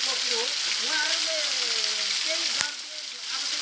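Waterfall pouring down onto rocks close by: a steady, loud hiss of falling water, with a man's voice rising and falling over it. Near the three-quarter mark there is one sharp click, and the water noise briefly drops.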